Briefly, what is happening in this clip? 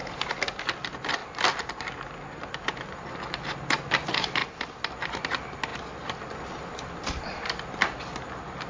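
Hard plastic toy workbench parts being fitted and twisted together: irregular clicking and clattering of plastic on plastic.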